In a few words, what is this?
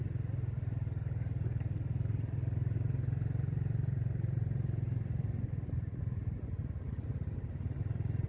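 motor scooter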